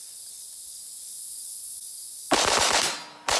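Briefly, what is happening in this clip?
Rapid fire from an AR-15 with an 18-inch .223 Wylde barrel and an Echo binary trigger.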